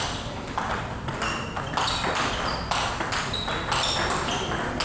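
Table tennis balls clicking off bats and tables in rallies at several tables, a rapid irregular run of sharp clicks, some followed by a short high ring.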